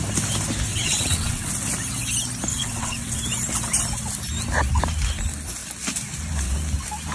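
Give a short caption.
A troop of gray (Hanuman) langurs crowding and scrambling for food on dry ground: scuffling and rustling.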